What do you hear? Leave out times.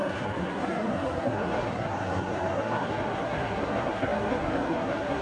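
Yellow-and-red articulated trams rolling past close by on street track, a steady running noise of wheels on rail.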